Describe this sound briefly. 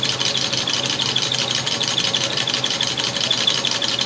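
Robart beam-type Stirling engine running with a fast, even mechanical clatter from its pistons, beam linkage and flywheel, slowly getting quieter. With the alcohol lamp taken away, it is running on the heat left in its glass hot cylinder as it cools.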